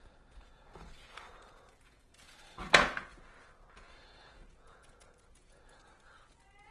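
A rack of raw pork side ribs turned over and slapping down onto a metal baking sheet, one sharp hit about two and a half seconds in. Around it are the quieter sounds of gloved hands and a seasoning shaker working the meat.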